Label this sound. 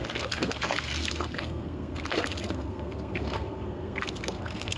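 fish splashing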